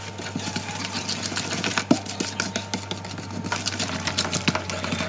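Wire whisk beating sugar into batter in a bowl: rapid, uneven clicking and scraping of the wires against the bowl.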